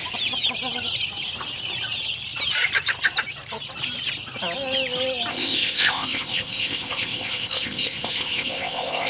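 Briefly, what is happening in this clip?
Native hens clucking in short calls at feeding time, over a dense, unbroken high chirping in the background. A few sharp knocks come through.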